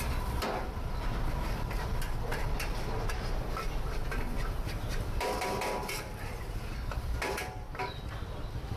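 Metal spatula scraping and knocking against a steel wok as noodles are stir-fried, with many sharp clanks and a cluster of ringing metal knocks about five and a half seconds in and another about seven and a half seconds in. A low steady roar runs beneath from the wok burner.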